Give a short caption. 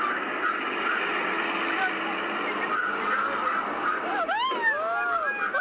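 People shouting and screaming in alarm, high excited voices without clear words, rising and falling over a steady background noise.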